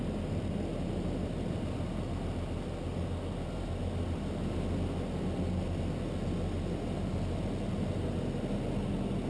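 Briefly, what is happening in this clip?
Ready-mix concrete truck's diesel engine running steadily while it discharges concrete down its chute, a constant low hum.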